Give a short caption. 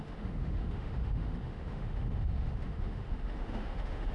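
Steady rain on a window pane, an even hiss of drops.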